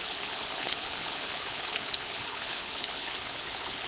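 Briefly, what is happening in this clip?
Potato cakes shallow-frying in oil in a cast-iron skillet.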